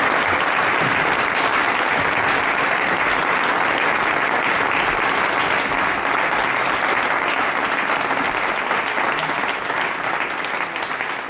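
Audience applauding, a dense steady patter of clapping that fades away near the end.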